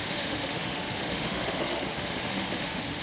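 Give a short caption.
Class 323 electric multiple unit passing close by, its wheels running on the rails.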